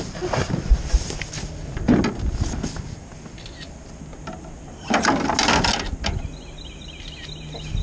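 Scattered knocks and rustles of handling a caught fish and rod in a small aluminium boat, with a louder burst of rustling a little past halfway. A short, fast-repeating high chirping follows near the end.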